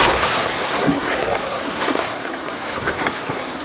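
A hooked chinook salmon splashing at the surface beside the boat as it is brought to the landing net, loudest at the start and dying down within about a second to quieter water sounds.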